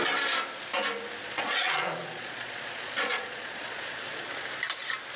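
Peppers, onions and mushrooms sizzling steadily on a steel flat-top griddle. A metal spatula scrapes across the griddle surface in about six short, loud strokes.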